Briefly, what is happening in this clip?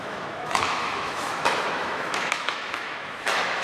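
Ice hockey play on a rink: skates scraping the ice under a string of sharp clacks and thuds from sticks, puck and boards.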